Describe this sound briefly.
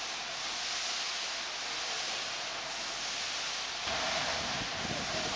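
Railway sounds of steam-hauled rolling stock.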